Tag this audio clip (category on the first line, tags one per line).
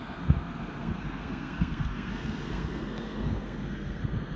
Soundscapes > Urban
driving
tyres
car